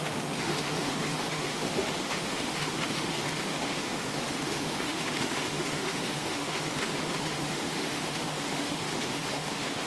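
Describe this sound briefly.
Heavy rain falling steadily onto paving, gravel and a stone window sill: a dense, even hiss of countless drops hitting hard surfaces.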